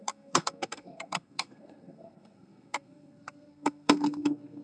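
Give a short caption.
Computer keyboard typing.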